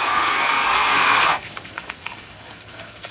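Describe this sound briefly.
Long breaths blown into a smouldering tinder bundle to coax the ember into flame. There are two blows.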